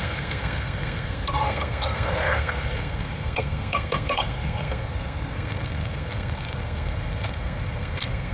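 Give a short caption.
A metal spatula stirs chicken pieces frying in a steel karahi, with sharp clinks and scrapes of metal on the pan over a steady sizzle. The clinks come in scattered clusters.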